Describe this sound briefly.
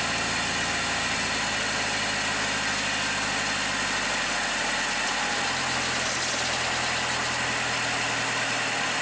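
Ford Transit van's diesel engine running just after a hard cold start on jump leads, its speed dropping and picking up again several times as it settles.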